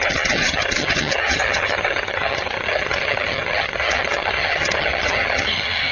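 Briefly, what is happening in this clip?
A handheld RF/microwave detector sounding its alarm in the strong radio-frequency field of a resonant ferrite-core coil, not the ferrite core itself.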